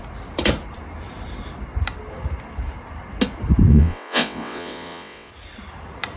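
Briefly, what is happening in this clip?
Fishing line pulled behind the plastic letters of a Tesla's Dual Motor badge, cutting through the foam adhesive: faint rasping with a handful of sharp clicks as the line and letters snap free.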